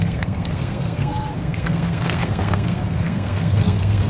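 Outdoor tree-canopy ambience: faint rustling and clicks over a steady low hum, with a short whistle-like call about a second in and a brief rising chirp near the end.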